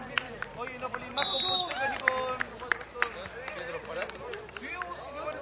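Voices of players and touchline spectators calling out and talking across an open rugby pitch, with a brief high whistle note about one and a half seconds in and a few scattered short clicks.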